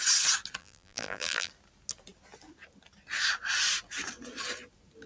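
Paper pages of a hardback picture book being turned and brushed by hand: a few soft papery swishes, one right at the start, another about a second later and a longer one past the middle.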